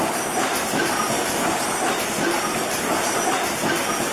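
1917 Worthington Snow 600-horsepower reciprocating natural gas engine running, a steady rhythmic mechanical clatter.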